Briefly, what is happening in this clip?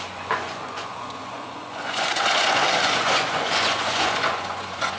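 Hydraulic excavator demolishing a wood-framed building's shingle roof: wood and roofing crunch, crack and break in three long loud surges.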